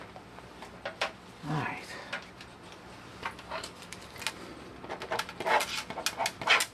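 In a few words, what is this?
handling noise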